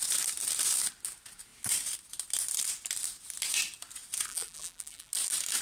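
Plastic packaging crinkling and rustling in several short bursts as hands open a package and pull small items out of it.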